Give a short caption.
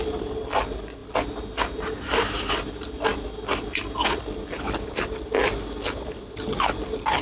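Close-up eating by hand: chewing with irregular sharp crunches of rice, raw vegetables and petai beans.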